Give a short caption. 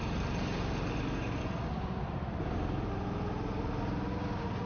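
Go-kart engine running at speed.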